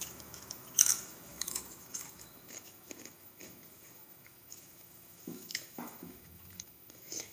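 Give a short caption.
Doritos tortilla chips being bitten and chewed, with scattered sharp crunches.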